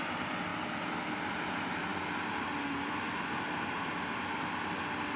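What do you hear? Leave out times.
Heavy diesel engines of a long-reach excavator and a mobile crane running steadily while lifting a steel plant frame; the engine note swells and falls a couple of times as the machines take load.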